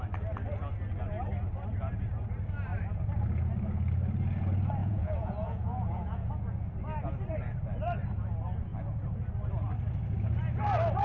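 Indistinct shouting and calls from football players and sideline teammates, over a steady low rumble, with louder shouts near the end.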